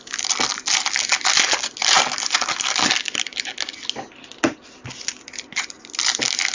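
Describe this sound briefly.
Football trading card pack wrapper being torn open and crinkled by hand, in several bursts of crackling.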